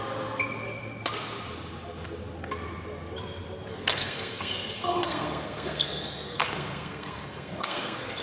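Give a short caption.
Badminton play: rackets striking the shuttlecock with sharp cracks and shoes on the wooden court floor, over indistinct chatter and calls from people around the hall.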